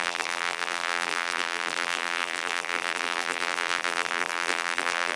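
Audience applauding: the clapping breaks out, builds within about half a second and then holds steady.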